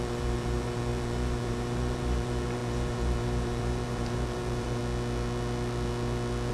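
Steady electrical mains hum: a constant low buzz with several higher overtones held at one pitch, over a faint uneven low rumble.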